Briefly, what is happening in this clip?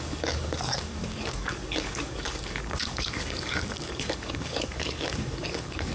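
Close-miked eating sounds of biting and chewing spicy stir-fried shrimp, with sharp crunching clicks scattered throughout over a steady low hum.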